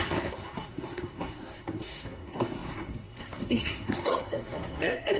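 Cardboard advent calendar box being handled as a compartment flap is pushed open: scattered rustles, scrapes and light knocks, busier in the second half.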